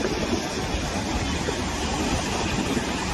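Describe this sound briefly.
Rough sea surf: heavy swell waves breaking and washing in continuously, with wind buffeting the microphone.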